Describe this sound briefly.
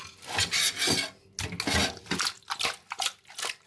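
Raw chicken pieces being rubbed with salt and turned by hand in a stainless steel bowl: irregular rubbing and scraping with clinks of the metal bowl.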